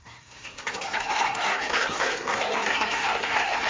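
Muddy water splashing and sloshing as men wading in a flooded ditch heave a concrete slab out of it, starting loudly about a second in, with voices calling out over it.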